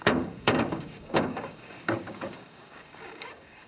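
Irregular sharp knocks and clunks, about seven in four seconds, from fishing gear being handled in a small metal boat while a tangled line is sorted out.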